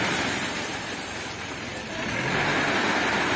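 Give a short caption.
Crushed gravel sliding off the tipped bed of a mini dump truck.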